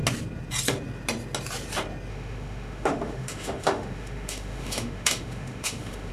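Metal spatulas scraping and tapping on a chilled steel rolled-ice-cream plate as they push and spread the ice cream mixture: scattered clicks and scrapes with quieter gaps between.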